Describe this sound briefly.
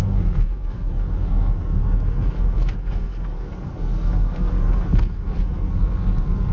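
Steady low rumble of road and engine noise inside a moving car's cabin, on a broken-up road surface, with a few light knocks.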